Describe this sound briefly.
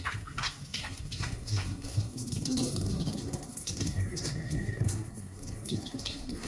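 Water running from a gooseneck tap into a stainless-steel scrub sink, splashing over hands and forearms as they are rinsed of scrub soap. The splashing rises and falls as the arms move under the stream.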